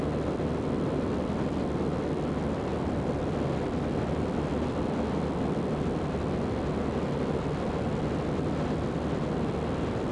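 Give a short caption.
Zenith CH 750 Cruzer light aircraft in level flight: steady drone of its engine and propeller.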